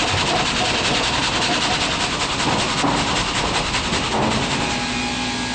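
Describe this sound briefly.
Sawmill machinery running: log saws and roller conveyors cutting and moving timber, first with a fast, even mechanical rattle.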